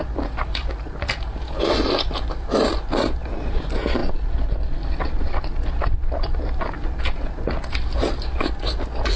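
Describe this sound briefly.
Close-miked eating sounds: biting into and chewing fried egg and instant noodles in broth.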